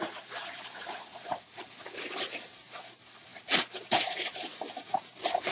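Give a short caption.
Plastic carrier bag crinkling and rustling in irregular bursts as hands rummage through it.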